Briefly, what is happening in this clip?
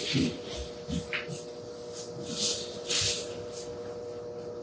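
Paper pages of Bibles being leafed through and rustled, with a few small knocks and shuffles at the table, over a faint steady hum.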